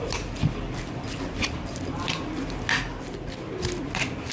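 Metal spoon stirring a moist ground-pork and chopped-vegetable filling in a ceramic bowl: soft wet squishing with irregular sharp clicks of the spoon against the bowl, the loudest about three seconds in.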